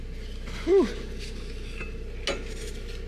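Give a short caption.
A few sharp knocks and clinks of gear or dishes being handled: three separate strikes.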